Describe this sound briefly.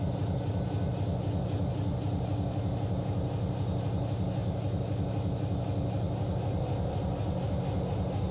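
EMD 16-645 sixteen-cylinder two-stroke locomotive diesel running steadily with a rapid, even low pulse, on its first start in 12 years.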